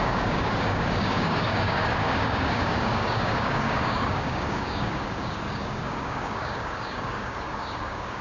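Outdoor background noise, steady and slowly fading, with a few short high bird chirps in the middle.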